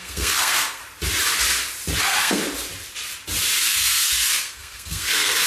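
Wallpaper smoothing brush swept in repeated strokes over freshly hung pre-pasted wallpaper on a ceiling, pressing it flat. There are about six brushing swishes, with a longer one near the middle.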